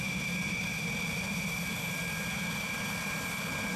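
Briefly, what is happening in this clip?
Dassault Rafale M's twin Snecma M88 turbofans running steadily on the ground. A high-pitched whine sits over a low rumble, with no rise or fall in power.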